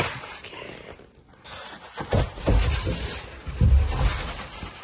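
Styrofoam packing pieces being pulled off and handled, with scraping and rubbing and a few dull bumps between about two and four seconds in.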